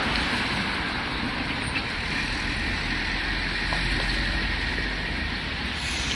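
Steady outdoor street ambience: a low rumble with a hiss over it, like distant road traffic.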